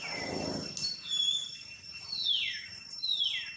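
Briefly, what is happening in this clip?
Insects buzzing steadily at a high pitch.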